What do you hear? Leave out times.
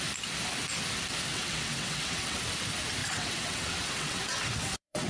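Squid and green peppercorns frying in a metal wok with a steady sizzle as hoisin sauce is added, with scattered light metal clicks.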